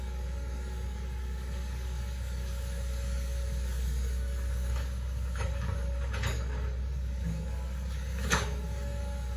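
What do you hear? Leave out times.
Hitachi ZX110 excavator's diesel engine running with a steady low rumble, broken by a few sharp knocks.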